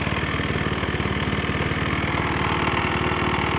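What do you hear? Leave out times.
KTM 250 EXC two-stroke dirt bike engine running and revving, the pitch rising and falling with the throttle.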